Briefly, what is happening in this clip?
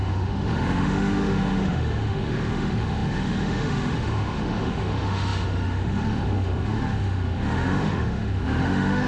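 Off-road vehicle engine running under load on a snowy trail, its pitch rising and falling again and again as the throttle is opened and eased off.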